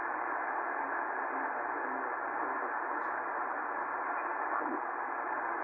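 Tecsun PL-990x shortwave receiver putting out steady static in lower-sideband mode while being tuned down the 80-meter amateur band between stations. Only hissing band noise comes through, squeezed into a narrow voice-width passband, with no station audible.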